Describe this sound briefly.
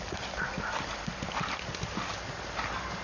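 Hooves of a ridden grey horse striking the dirt footing of a riding arena in a steady, regular rhythm of thuds as it trots and canters.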